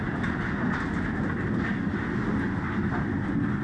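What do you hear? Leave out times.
Aluminium coal hopper cars rolling slowly past at close range: a steady rumble of steel wheels on rail with scattered clicks and clanks from the wheels and trucks.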